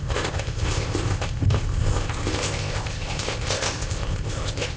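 Thin clear plastic bag crinkling and rustling as it is handled, with a soft low thump about one and a half seconds in.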